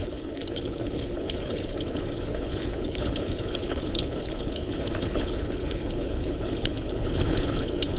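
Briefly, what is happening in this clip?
Mountain bike ridden along a dirt singletrack, heard from a handlebar-mounted camera.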